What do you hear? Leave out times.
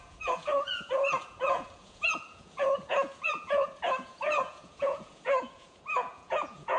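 A pack of beagles baying on a rabbit's trail: many short bays from several hounds overlap in a rapid, dense chorus, the sign that the hounds are running the rabbit's scent.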